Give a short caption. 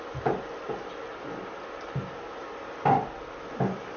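Heart-shaped maida cookies deep-frying in oil with a steady sizzle, broken by five short knocks.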